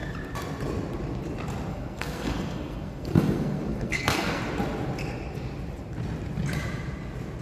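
Badminton rally: several sharp racket strikes on the shuttlecock, the loudest two close together about three and three and a half seconds in, with footfalls and short shoe squeaks on the court floor, echoing in a large hall.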